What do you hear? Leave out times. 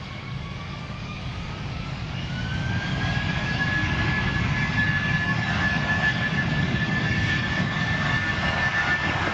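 Airbus A320-family twin-jet's engines spooling up to takeoff power.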